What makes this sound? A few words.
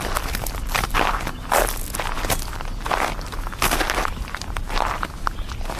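crunching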